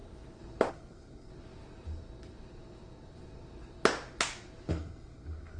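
Plastic seasoning shaker bottles being handled: four sharp clicks, one about a second in and three close together later on, the last with a dull knock, plus a few soft bumps.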